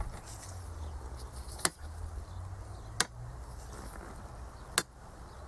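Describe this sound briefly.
Torque wrench tightening the nozzle nut of a Delphi diesel injector held in a bench fixture.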